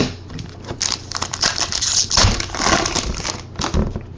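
Crinkling and tearing of a trading-card pack wrapper as it is opened and handled, mixed with light clicks of cards. The crinkling is densest and loudest from about a second in to past the middle, then tails off.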